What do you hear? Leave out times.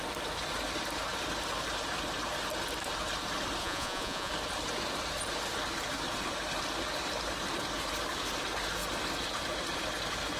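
Steady rush of running water from a small stream flowing in.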